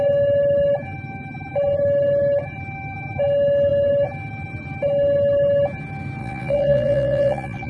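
Railway level-crossing warning alarm sounding its two-tone signal. A louder low tone alternates with a softer higher tone, the pair repeating a little more than every one and a half seconds, warning of an approaching train.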